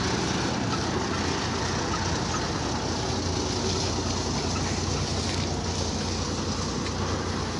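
Combine harvester running steadily: a constant low engine hum under a dense, even mechanical rush.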